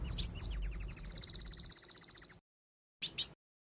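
Female cucak kinoi singing: a few high whistled glides run into a fast, even trill of about eighteen notes a second that stops abruptly after about two seconds, followed by one short high call.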